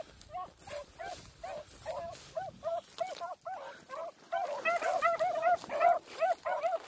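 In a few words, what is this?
hound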